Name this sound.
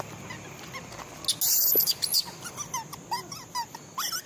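monkey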